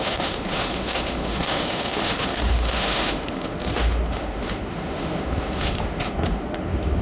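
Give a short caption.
Paper shopping bag and clear plastic shirt packaging rustling and crinkling as they are handled, with sharp crackles and a few soft thumps against the table.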